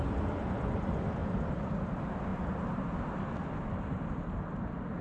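Wind buffeting the microphone, a steady rumbling noise, mixed with traffic on the street.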